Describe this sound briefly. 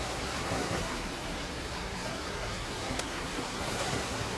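Steady rush of sea surf and wind.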